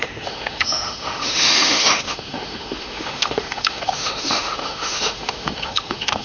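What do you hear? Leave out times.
Close-up eating sounds: lip smacks, chewing and sharp little clicks as a man picks meat off cooked crocodile bones with his fingers.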